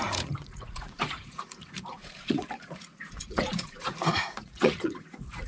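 Water splashing and dripping at the side of a small boat as a hooked fish comes up out of the sea, with irregular knocks and rustles of handling.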